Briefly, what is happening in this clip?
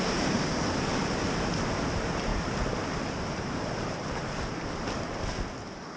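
Whitewater rapids rushing and splashing around a whitewater kayak, heard close to the water.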